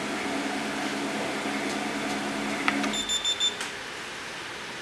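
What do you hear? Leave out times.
Mini treadmill's electric belt motor running with a steady hum.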